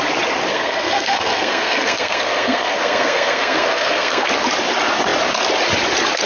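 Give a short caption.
Shallow stream water flowing and gurgling close by, stirred by gloved hands working in the shallows, with scattered sharp clicks and taps throughout.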